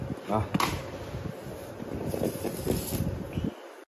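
Handling noise of a small plastic 12V clip-on fan being moved and set down, with a sharp click about a second in.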